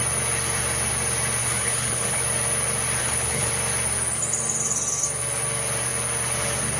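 Benchtop mill-drill running with a steady high whine over a low motor hum while milling a metal plate. The sound changes briefly about halfway through, then cuts off suddenly at the end.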